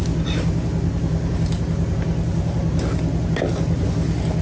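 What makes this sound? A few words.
cooking pot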